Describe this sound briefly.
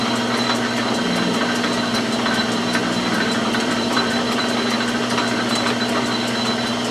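Metal lathe running with a steady hum while its tool takes a single-point threading pass on a rifle barrel's muzzle.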